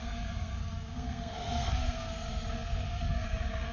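Small quadcopter drone hovering overhead, a steady propeller hum, with wind rumbling on the microphone.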